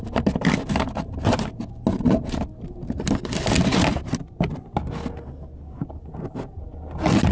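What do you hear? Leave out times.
Cardboard box and clear plastic toy packaging being handled, scraped and cut open by hand: bursts of scraping, crinkling and tearing, with quieter stretches of lighter handling in between.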